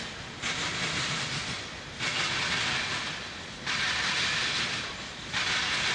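Freight train cars rolling past: a steady rumble of steel wheels on rail, with a hissing rush that swells and fades about every three seconds.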